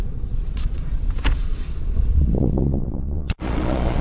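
Low, steady rumble inside a running Toyota car's cabin, with a sharp click about one and a half seconds in. Near the end it breaks off abruptly and gives way to outdoor street noise.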